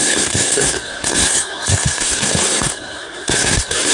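Wire-feed (MIG) welding arc crackling and hissing in about five short bursts with brief pauses between, as steel rods are tack-welded.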